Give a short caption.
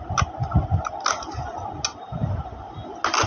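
Geometry-box instruments (compass and dividers) being handled and set into the box's metal tin and tray, giving a scatter of sharp clicks and taps.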